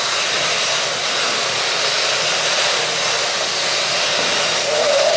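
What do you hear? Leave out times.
Several battery-driven walking robot toys running together: a steady whirring hiss from their small geared leg motors.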